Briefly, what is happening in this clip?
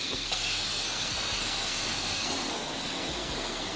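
Steel-mill machinery running: a steady rumble and hiss.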